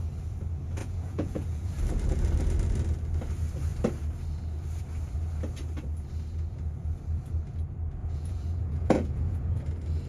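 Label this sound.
gondola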